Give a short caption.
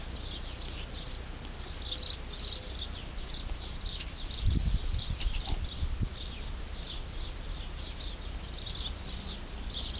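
Small birds chirping faintly, with short high chirps following one another almost without pause. A few soft low thumps come in between.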